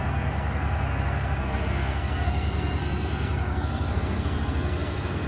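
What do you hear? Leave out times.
Heavy diesel engines running steadily.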